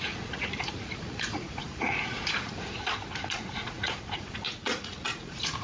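Close-miked chewing of soft, greasy KFC french fries, with irregular sharp wet mouth clicks.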